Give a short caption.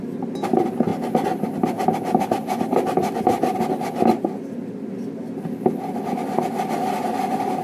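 A spoon stirring a thick dish-soap mixture in a stainless steel mixing bowl, scraping and clicking repeatedly against the metal.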